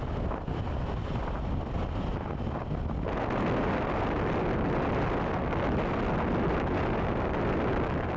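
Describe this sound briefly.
Wind buffeting the microphone on a moving two-wheeler, over a low rumble of travel.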